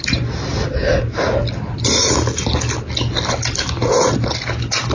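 Close-up eating of instant noodles: wet chewing and lip smacks, with louder slurps as strands of noodles are drawn into the mouth about two seconds in and again about four seconds in.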